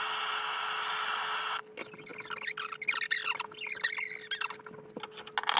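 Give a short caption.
Hand work on copper plumbing: bursts of scraping and rubbing strokes.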